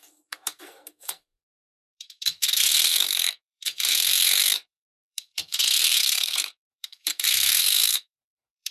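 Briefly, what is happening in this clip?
Small magnetic balls clicking into place.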